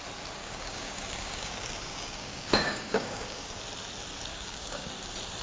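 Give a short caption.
Tomatoes and onions frying in a pan over a gas flame, a steady sizzle.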